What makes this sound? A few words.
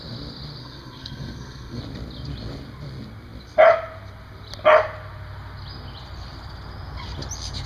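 dog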